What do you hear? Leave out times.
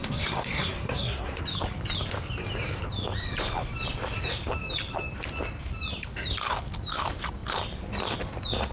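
Close-up eating sounds of babylon sea snails being sucked and chewed.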